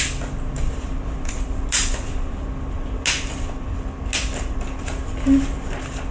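Steel nail clipper snipping through thick paper, a sharp click with each cut: four loud snips in the first half, with fainter clicks between them.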